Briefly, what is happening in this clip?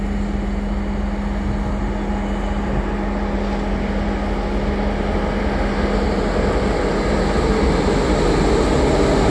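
A train running through the station.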